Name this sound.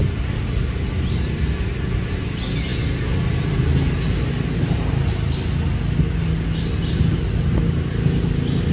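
rumble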